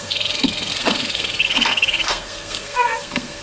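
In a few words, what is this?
bird and window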